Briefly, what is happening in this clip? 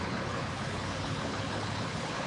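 A fire truck's engine running steadily under a constant rushing hiss.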